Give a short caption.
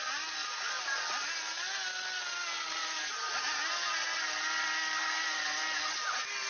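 Two-stroke Stihl chainsaw running at high revs while carving into a wooden post, its engine pitch dipping again and again as the chain bites into the wood and rising as it clears.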